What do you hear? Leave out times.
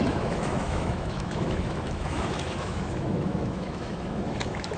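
Wind buffeting the microphone over choppy lake water washing against a rocky shoreline, a steady noisy rush with low rumbling gusts.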